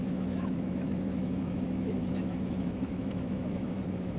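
Steady low electrical hum over faint background hiss.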